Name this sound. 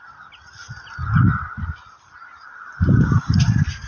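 wind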